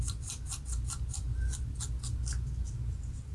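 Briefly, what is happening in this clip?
Fine metal-toothed comb scratching along the scalp in bursts of quick, short strokes, lifting dandruff flakes from a dry scalp, over a low steady rumble.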